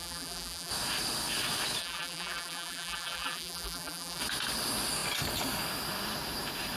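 Handheld jet torch flame hissing steadily as it heats a pile of copper thermite that has not yet ignited. A few sharp clicks about four and a half and five and a half seconds in.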